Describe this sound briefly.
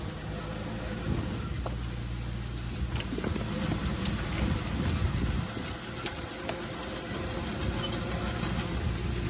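Bulldozer's diesel engine running steadily, with scattered clanks and knocks from the machine at work.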